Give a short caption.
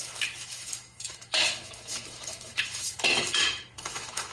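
Sharp knocks and clatters of a rubber brayer and hard tools being handled and set down on a wooden table.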